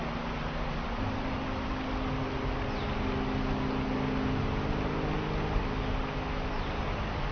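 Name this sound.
creek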